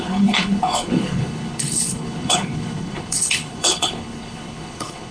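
Metal fork and spoon clinking and scraping against china plates while eating: a string of sharp clinks, the loudest about three and a half seconds in.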